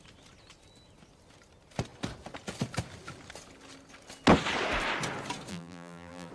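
Battle sound of rifle fire and a shell explosion: a quick run of gunshots about one and a half seconds in, then a loud explosion a little past the middle whose blast noise dies away slowly.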